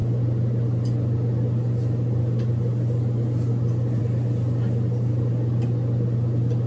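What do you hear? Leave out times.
Steady low hum of a running appliance motor, unchanging throughout, with a few faint clicks.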